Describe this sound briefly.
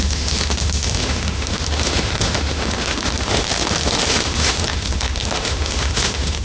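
Plastic packaging (clear garment bags and air-cushion wrap) crinkling and crackling as hands handle it and lift a bagged garment out of a cardboard box.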